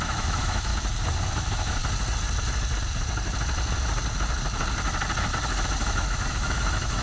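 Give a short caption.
Le Rhône 80 hp rotary engine of a Fokker Dr.I running steadily on the ground, heard from the open cockpit.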